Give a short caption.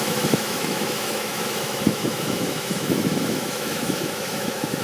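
Case IH tractor's diesel engine running steadily under load while it pulls a disk harrow through dry stubble, fading as the tractor moves away. A few short, sharp knocks come through at intervals.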